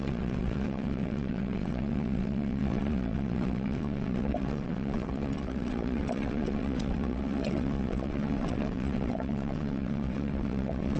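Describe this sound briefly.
A 4x4's engine running with a steady drone at low speed on a gravel track, with stones crunching and clicking under the tyres.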